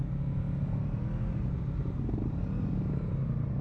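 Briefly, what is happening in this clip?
Honda VFR800F V4 engine running as the motorcycle is ridden, a loud steady drone.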